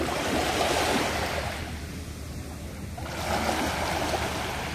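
Small sea waves washing in over a pebbly shore, swelling twice about three seconds apart.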